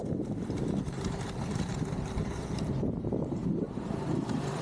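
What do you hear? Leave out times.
Continuous rough rumble of skate wheels rolling over a road surface, mixed with wind buffeting the microphone.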